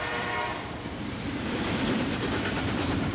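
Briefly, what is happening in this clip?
CSX freight train's diesel locomotive horn sounding a series of long and short blasts as the train approaches and the locomotives pass, over a low engine rumble.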